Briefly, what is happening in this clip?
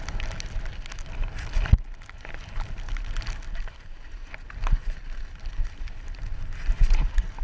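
Mountain bike ridden down a wet, muddy trail: tyres rolling over mud and stones, and the bike rattling and knocking over bumps.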